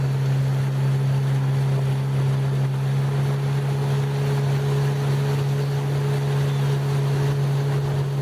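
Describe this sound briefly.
Yamaha WaveRunner personal watercraft engine running at a steady cruising speed: a constant, unchanging drone, over the hiss of water rushing past the hull.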